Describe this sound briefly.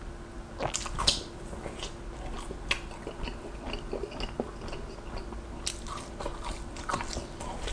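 Chewing and biting into a fried cheese ball.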